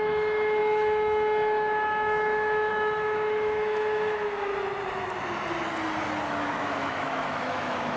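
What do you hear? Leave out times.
Electric motor siren.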